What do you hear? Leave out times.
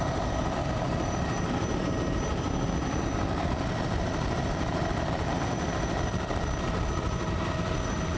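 Helicopter in flight heard from inside the cabin: a loud, steady rotor and engine drone with a constant whine above it.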